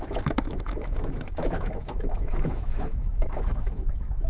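Wind rumbling on the microphone aboard a small fishing boat, with scattered light knocks and taps as a caught fish is taken off the handline hook.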